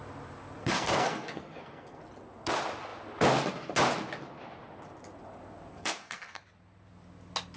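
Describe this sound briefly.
AR-15 rifle fired at a slow, uneven pace, about eight sharp shots, each with a short ringing echo, and a few fainter cracks between them.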